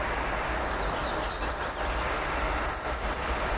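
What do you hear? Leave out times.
Twin-section 2TE116 diesel locomotive running light, its V16 diesel engines growing steadily louder as it approaches.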